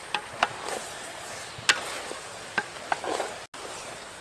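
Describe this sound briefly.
Raw meat sizzling in a hot pot of frying lemongrass and spice paste, a steady hiss.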